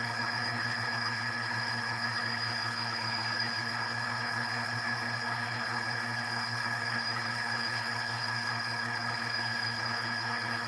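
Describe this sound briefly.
Multirotor drone's electric motors and propellers, heard from the drone's own camera, giving a steady whine made of several tones.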